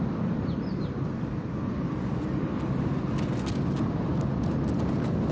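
Steady low rumble of outdoor background noise, with light crackling or rustling clicks from about halfway through and a faint short chirp about half a second in.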